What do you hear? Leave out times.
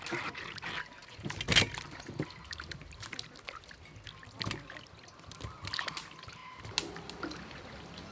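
Hands washing corn cobs, a carrot and greens in a steel bowl of water: irregular sloshing and splashing with scattered sharp knocks.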